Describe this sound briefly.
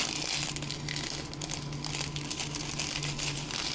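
Small clear plastic zip bags of diamond-painting rhinestone drills crinkling as they are handled, in irregular crackles throughout.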